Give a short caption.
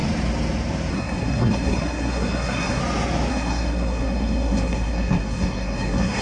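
Steady engine and road noise inside a moving car.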